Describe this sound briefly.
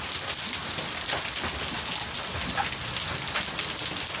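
Large hailstones falling heavily on a garden and paving: a dense, steady hiss full of sharp, separate clicks and knocks as individual stones strike.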